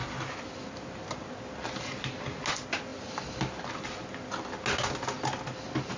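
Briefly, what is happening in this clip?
Irregular sharp plastic clicks as the keyboard of a Lenovo ideaPad 500-15ISK is pried up by hand and its retaining clips snap free of the palm rest.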